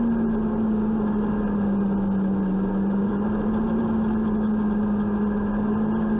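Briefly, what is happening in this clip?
Restrictor-class micro sprint car's engine heard from inside the cockpit while racing on a dirt oval, with tyre and chassis rumble underneath. The engine pitch sags and climbs as speed changes through the laps.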